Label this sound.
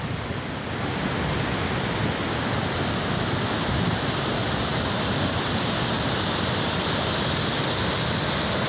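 waterfall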